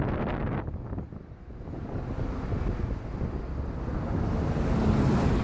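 Wind buffeting the microphone of a camera held outside a moving car, over steady road and tyre noise. The noise dips briefly about half a second in, then builds to a louder rush near the end as an oncoming bus passes close by.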